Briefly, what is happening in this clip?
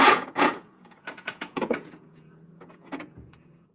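Metal clanks, clicks and rattles as a Maruti Omni's sheet-steel engine cover is worked loose and lifted off, in a string of sharp knocks with lighter clicks between.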